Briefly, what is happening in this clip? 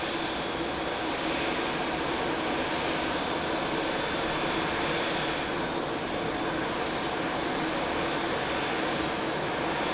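Lufthansa Airbus A350-900's Rolls-Royce Trent XWB jet engines landing and rolling out: a steady jet roar with a thin high whine.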